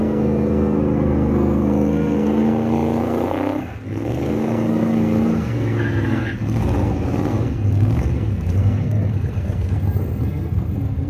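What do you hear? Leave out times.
Drag-racing cars' engines running at the starting line: a steady low rumble, with the revs slowly rising and falling several times.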